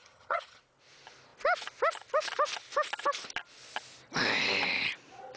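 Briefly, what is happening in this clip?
Dogs barking in short, high yips.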